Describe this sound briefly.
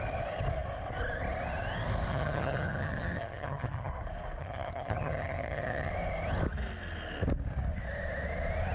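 RC buggy on the track: its motor whine climbs over and over with each burst of throttle, over a steady rush of tyre noise.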